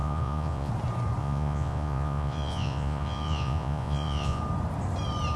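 A vehicle's backup alarm beeping about once a second over a steady low engine rumble, with a bird giving four descending calls, each under a second apart, from about two and a half seconds in.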